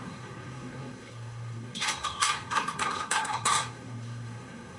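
Stainless steel expanded-metal grate clinking and rattling against the steel box of a small charcoal grill as it is set into place: a quick run of metallic clinks lasting about two seconds, starting about two seconds in.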